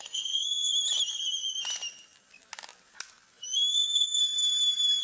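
Two long, high whistled notes of about two seconds each. The first wavers slightly and falls away at its end; the second is held steady. Sharp clicks come before and between them.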